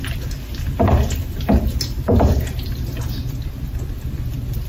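Three short, soft wet plops about a second apart as saucy bucatini is dropped from metal tongs into a bowl.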